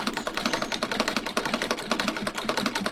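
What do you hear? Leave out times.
Vintage black sewing machine running, a fast even clatter of stitching.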